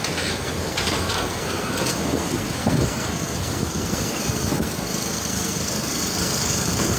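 Indian Pacific's stainless-steel passenger carriages rolling past on arrival: a steady rumble of wheels on the rails, with a couple of brief knocks partway through.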